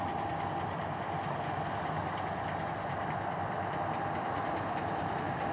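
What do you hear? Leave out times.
John Deere C670i combine harvester running at work in the field.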